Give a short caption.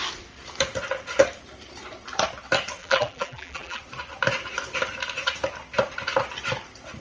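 A Labrador eating dry kibble from a plastic slow feeder bowl: irregular crunching and quick clicks of kibble and muzzle against the bowl's plastic blades.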